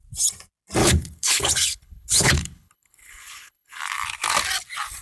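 Heavy iron crowbar rammed and scraped into the foam under a fiberglass boat's deck, tearing chunks of it out: four short, rough scraping strokes, then a longer scrape near the end.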